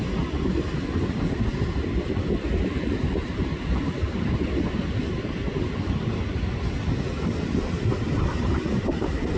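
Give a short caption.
Ocean surf breaking and washing up a sandy beach, a steady low rumble with small rises and falls.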